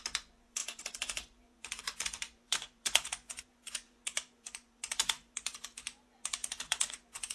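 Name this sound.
keyboard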